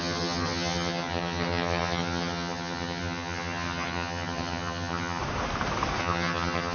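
Steady road traffic noise: a continuous rumble and hiss of passing vehicles with no break.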